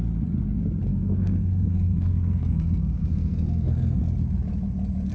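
1949 Crown Supercoach school bus's International 501 Red Diamond straight-six gasoline engine running steadily with a low, even rumble.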